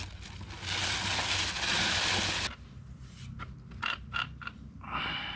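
Rustling and scraping, then a few sharp metallic clicks and clinks as a pipe wrench is set on a brass fitting in black poly well pipe.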